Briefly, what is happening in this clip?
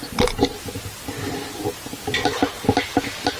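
Irregular plastic clicks and taps close to the microphone as a Ryze Tello mini drone is handled and its power button pressed.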